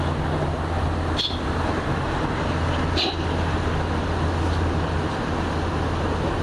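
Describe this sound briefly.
Steady low mechanical hum over a rumbling background noise.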